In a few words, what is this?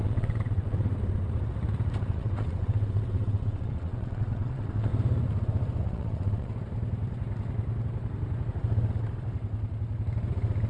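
ATV engine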